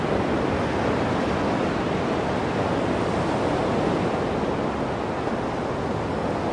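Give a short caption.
Heavy ocean surf: big Atlantic waves breaking in a steady, even wash of noise.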